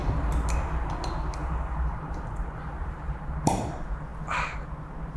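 A corkscrew working the cork out of a bottle of barrel-aged beer: a few small clicks and creaks, then one sharp pop about three and a half seconds in as the cork comes free, followed by a brief hiss of gas. A steady low hum underlies it.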